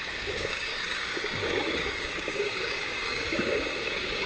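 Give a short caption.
Water gurgling and sloshing around an underwater camera, with many small irregular pops and bubbling sounds.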